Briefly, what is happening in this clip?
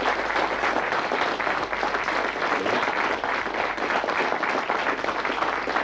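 Audience applauding: many hands clapping together, steady and fairly loud.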